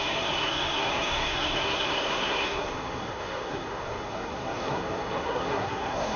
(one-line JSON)
{"title": "berlin, ohlauer str., waschsalon - 1st floor, washing machines", "date": "2018-02-17 18:05:00", "description": "Berlin, Ohlauer Str., laundry, 1st floor, ambience\n(Sony PCM D50)", "latitude": "52.49", "longitude": "13.43", "altitude": "40", "timezone": "Europe/Berlin"}